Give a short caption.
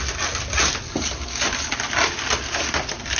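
Clear plastic stretch wrap crinkling and crackling in irregular snaps as it is pulled and peeled off a 3D printer's frame.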